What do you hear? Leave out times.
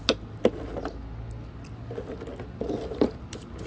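A bristle brush scrubbing wet, muddy rock in a shallow tub of water, making a dense, rapid scratching, with a few sharp clicks of stone knocking on stone.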